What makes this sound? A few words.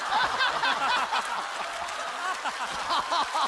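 audience laughter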